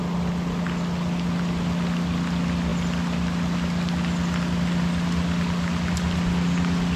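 Light rain falling on the lake and boat, a steady hiss with scattered tiny drop ticks, over a steady low hum.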